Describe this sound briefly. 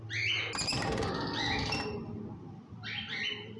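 Small caged parrots chirping and squawking: many short, sharp, high calls one after another.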